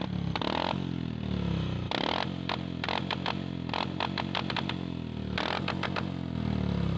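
Modified Royal Enfield Thunderbird's single-cylinder engine revved in about five throttle blips through a chrome aftermarket silencer, each rev rising and falling back. Sharp popping cracks come as it drops off throttle, the fire-and-crackle exhaust beat of the modified bike.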